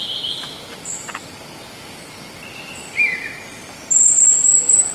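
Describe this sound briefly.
Birds calling: short high chirps, brief descending whistled notes and a quick run of rising notes.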